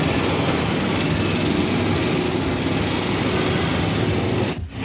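Steady street traffic noise with small engines running close by. The sound drops out for a moment near the end.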